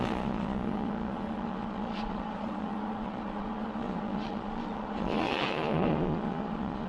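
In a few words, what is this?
welder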